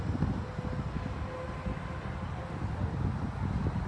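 Wind buffeting a handheld phone's microphone outdoors, a steady low irregular rumble, with a faint steady hum beneath it.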